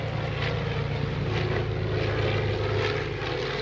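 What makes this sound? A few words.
airplane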